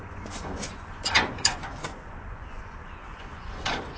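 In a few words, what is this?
wrench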